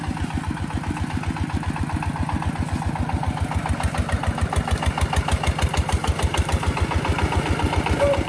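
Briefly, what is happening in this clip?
Single-cylinder diesel engine ('máy nổ') of a homemade farm vehicle running steadily under way, with a fast, even chugging beat.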